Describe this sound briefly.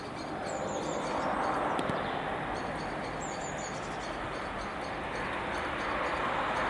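Electric locomotive hauling a passenger train on the approach, a steady rumble that grows gradually louder as it nears.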